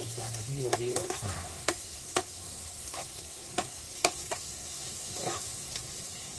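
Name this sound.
frying pan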